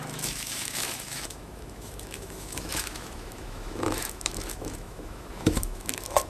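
Plastic cling wrap crinkling as it is handled and peeled off rolled tart dough. Near the end, a canister is pressed down through the dough to cut a round, with two light knocks.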